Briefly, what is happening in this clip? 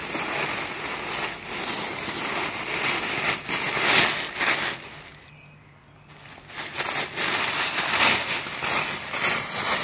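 European badger rooting through dry fallen leaves.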